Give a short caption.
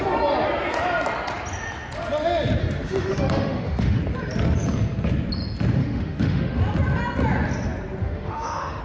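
Basketball game on a hardwood gym floor: the ball bouncing and players' feet hitting the court, with voices calling out across the echoing gym.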